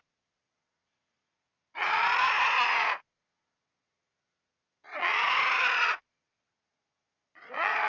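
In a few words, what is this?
boar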